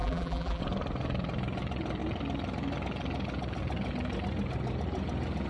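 Wooden fishing boat's engine running steadily at an even pace.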